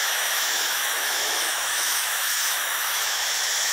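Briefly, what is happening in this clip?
Pressure washer spraying a high-pressure water jet onto porcelain patio slabs.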